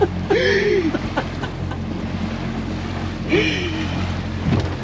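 Motorboat engine running with a steady low hum, with two short drawn-out vocal calls from a man, about half a second in and again near four seconds.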